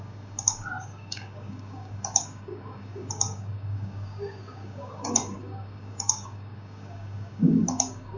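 Computer mouse buttons clicking while context menus are worked: eight single, sharp clicks, mostly about a second apart, over a faint steady low hum.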